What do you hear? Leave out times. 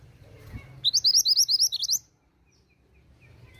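A caged mantenan (kuniran) songbird singing.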